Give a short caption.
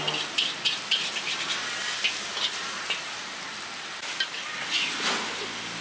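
Pad Thai noodles sizzling as they stir-fry in a wok, with a steady hiss and frequent sharp clanks and scrapes of the utensil stirring and tossing them.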